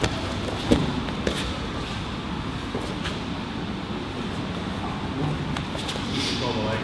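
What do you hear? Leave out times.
Grappling on a mat: gi fabric rustling and bodies shifting, with a few short knocks.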